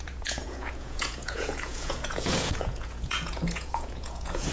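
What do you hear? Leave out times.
Close-miked chewing and mouth sounds of a person eating fried liver with onions and mashed potatoes, with irregular sharp clicks, over a steady low hum.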